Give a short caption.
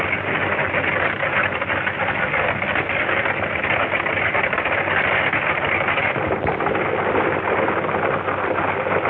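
Motor engines running.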